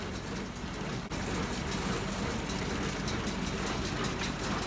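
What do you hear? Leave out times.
Tractor-driven Massey Ferguson 120 square baler and homemade chain-table rebaler running, as hay is unrolled from a round bale and fed into the baler. It is a steady engine hum with machinery clatter.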